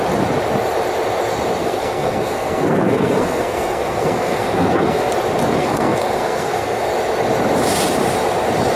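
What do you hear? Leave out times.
Diesel-hauled freight train rolling slowly through a road crossing: the locomotive's engine running under irregular wheel knocks on the rails.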